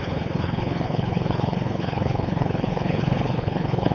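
Small motorcycle engine running steadily at cruising speed, heard from the rider's seat, with a fast even pulse.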